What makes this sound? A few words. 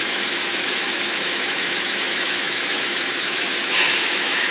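engine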